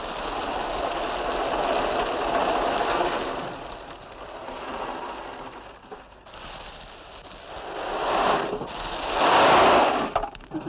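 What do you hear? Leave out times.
Loads of rubble stones sliding and pouring off a pneumatically tipped load bed in two long rushing surges.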